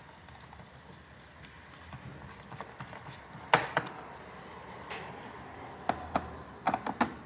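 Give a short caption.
Irregular light clicks and knocks, about a dozen scattered with pauses between them.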